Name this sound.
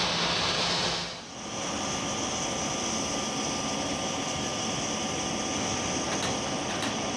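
jet engine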